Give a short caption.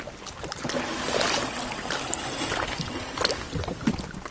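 Sea kayak being paddled: water swishing off the paddle blades in swells.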